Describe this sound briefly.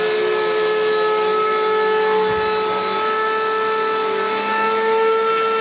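Bissell PowerForce Compact bagless upright vacuum running steadily while it is pushed across a rug. Its motor gives a constant whine, and a lower note sags and recovers several times.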